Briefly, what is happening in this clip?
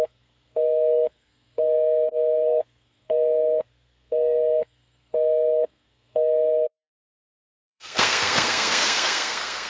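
Telephone busy-signal tone.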